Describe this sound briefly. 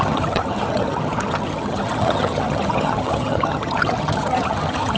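River water lapping and splashing against a concrete embankment, a steady rushing wash with small scattered splashes.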